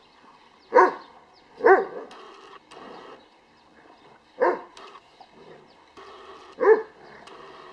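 Briards barking while play-fighting: four short, loud barks, two a second apart near the start, then one near the middle and one about six and a half seconds in.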